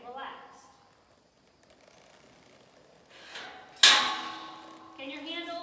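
A single sharp metal clang from a steel pipe gate or its latch, about three and a half seconds in, ringing on briefly as it dies away. A woman's voice talks before and after it.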